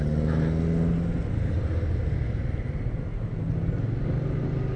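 Yamaha Vixion motorcycle's single-cylinder engine running under way. The revs ease down over the first second and a half as the throttle closes, then hold steady at a low, even note.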